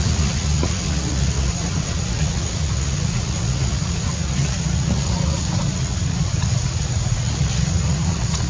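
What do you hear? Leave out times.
Outdoor background ambience.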